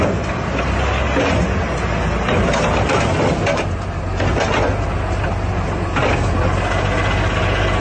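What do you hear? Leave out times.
Diesel engine of a large wheeled tractor towing a heavy steel drum roller, running steadily and getting louder as it comes closer, with irregular knocks and clanks from the rig.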